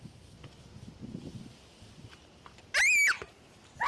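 A child's short, loud, high-pitched scream about three seconds in, startled by a kicked ball flying at his face, after a few seconds of low rumble from wind and handling on the microphone.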